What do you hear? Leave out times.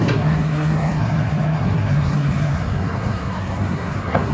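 Hitachi ZX350H excavator's diesel engine running steadily with a constant low hum while the boom and bucket are worked.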